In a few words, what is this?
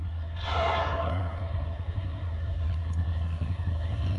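train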